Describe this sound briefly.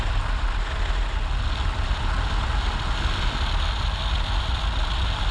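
Adventure motorcycle cruising at road speed: a steady rush of riding wind on the microphone over the engine's low drone.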